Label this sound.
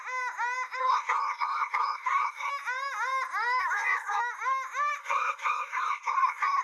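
woman's voice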